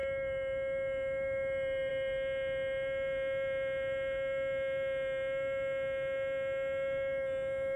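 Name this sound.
singing voice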